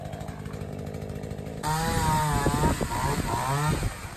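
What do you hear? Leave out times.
Chainsaw revving up and down again and again as it cuts through the stems of an overgrown shrub-tree.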